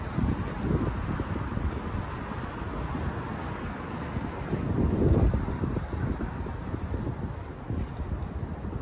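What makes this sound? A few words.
wind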